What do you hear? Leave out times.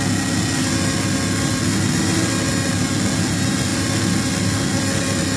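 Live noise set played loud through a PA: a dense, steady low rumble with a few held tones above it and no beat.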